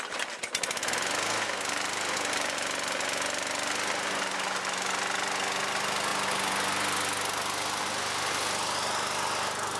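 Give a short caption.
Briggs & Stratton single-cylinder four-stroke engine on a Craftsman push mower, which has no choke or primer, pull-started.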